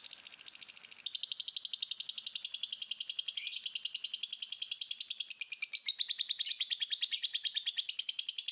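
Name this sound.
lovebird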